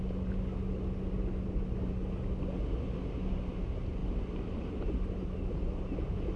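A boat engine out on the water, droning steadily at one low pitch over a constant haze of wind and water noise.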